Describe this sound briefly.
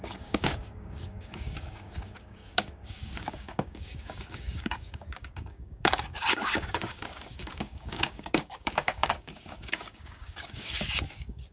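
Cardboard box and plastic packaging of a toy doctor-kit playset being handled and opened: irregular scraping, tearing and crinkling with scattered sharp clicks and taps, over a low steady hum.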